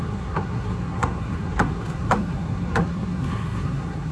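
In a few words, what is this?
ratchet wrench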